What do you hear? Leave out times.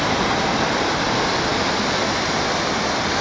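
Steady rushing and splashing of falling water from a large public fountain, unchanging throughout.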